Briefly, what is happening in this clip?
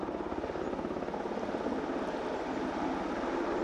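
HM Coastguard Sikorsky S-92 search-and-rescue helicopter hovering close overhead, a steady rotor and turbine noise with the fast chop of the main rotor blades.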